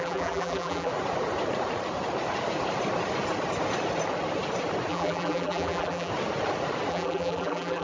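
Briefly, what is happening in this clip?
Historic electric-hauled train running at speed, its wheels rolling over the rails in a steady loud rumble, heard from an open window beside the locomotive.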